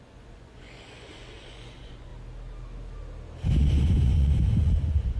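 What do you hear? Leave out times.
A person breathing deeply while holding a yoga pose.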